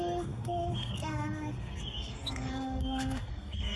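A toddler's voice singing a string of drawn-out, steady notes, a few held for nearly a second, with short high bird chirps between them.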